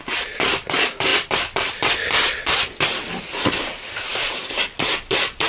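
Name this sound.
sandpaper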